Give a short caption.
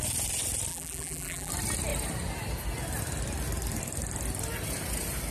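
Busy night street ambience: a steady low rumble of road traffic and motorbikes under the scattered chatter of a crowd walking among market stalls.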